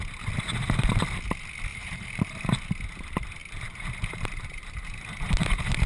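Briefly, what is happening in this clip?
Mountain bike rattling and clattering over a rocky stone trail, heard through a GoPro camera.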